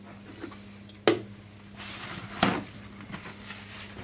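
Handling a plastic citrus juicer on a kitchen counter: a sharp click about a second in, then scraping and a knock around the middle, over a steady low hum.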